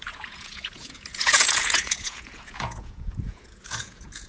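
Handling noise as a small largemouth bass on a jerkbait is landed by hand at the side of a boat. A loud rushing burst comes about a second in, followed by a few dull knocks.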